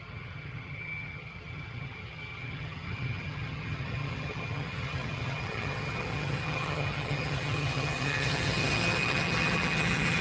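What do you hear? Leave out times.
Boeing 767's twin jet engines at takeoff thrust as the airliner accelerates down the runway.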